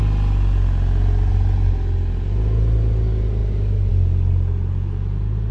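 Porsche 911 GT2 RS MR's twin-turbo flat-six idling, a loud, steady deep rumble heard close to the car.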